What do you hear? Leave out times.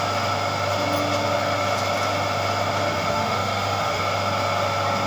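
Sugarcane juice machine's motor running steadily, a continuous mechanical hum with a whine in it and no change in pitch or level.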